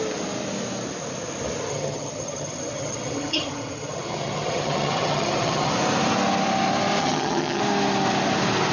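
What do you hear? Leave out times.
A Nissan Safari 4x4's engine running as it climbs a dirt trail.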